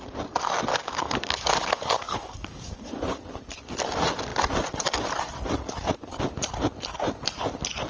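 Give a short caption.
Close-miked chewing of powdery freezer frost: dense, continuous crunching and crackling.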